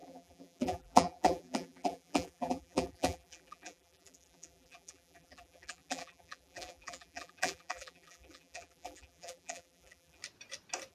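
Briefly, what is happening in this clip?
Screwdriver turning a small screw in a plastic toy locomotive chassis.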